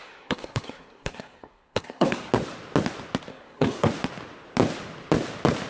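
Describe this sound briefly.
Fireworks bursting in the air: a dense, rapid stream of bangs for about the first two-thirds, which drops off suddenly.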